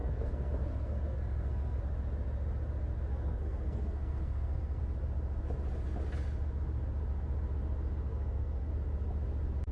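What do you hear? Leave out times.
A car driving on city streets: a steady, heavy low rumble of road and engine noise.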